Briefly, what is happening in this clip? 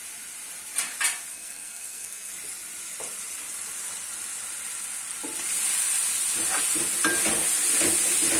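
Chicken liver masala sizzling in a metal pan over a gas flame.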